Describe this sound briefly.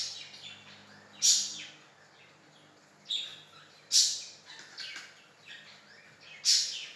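A pet bird chirping.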